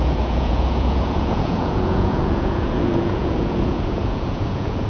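Steady hiss of a rainy city street, wet traffic and rain blended into one even noise, with a deeper rumble in the first second or so.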